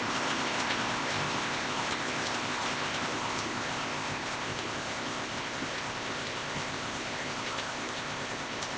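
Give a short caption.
Steady rain falling on wet pebble-studded concrete pavement: an even, unbroken hiss of drops hitting the surface.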